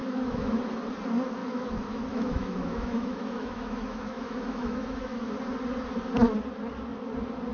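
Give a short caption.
Honeybees buzzing in front of the hive entrance during orientation flights: a steady, low, many-winged hum.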